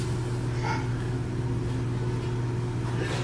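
Steady low background hum, with a few faint rustles of yarn and crocheted fabric being handled as a leaf is sewn on.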